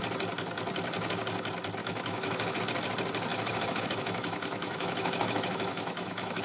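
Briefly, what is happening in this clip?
1950 Vickers sewing machine running steadily at speed, driving its bobbin winder to fill a bobbin with thread.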